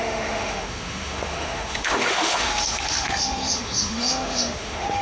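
Livestock bleating several times in short arched calls, with a brief splash about one and a half seconds in and a quick high chirp repeated a few times a second.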